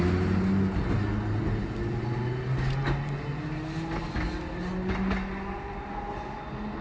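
A vehicle running, its motor drone shifting pitch in steps, with a few sharp clicks along the way.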